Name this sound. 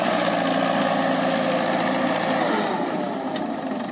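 tractor engine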